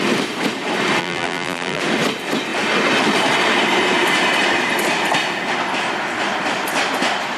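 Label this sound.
train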